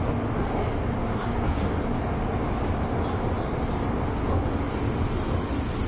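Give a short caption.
MTR M-Train heard from inside the carriage while it runs between stations: a loud, steady rumble of wheels and running gear.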